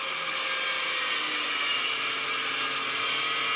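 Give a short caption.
Angle grinder running with its disc on steel.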